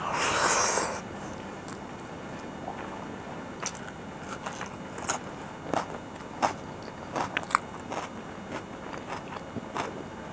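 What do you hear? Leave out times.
Close-miked mouth sounds of someone eating chicken biryani by hand.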